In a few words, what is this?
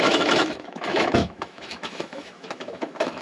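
sewing machine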